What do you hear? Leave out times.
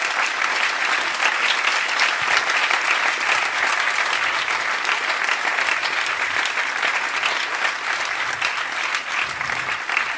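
A held chord dies away.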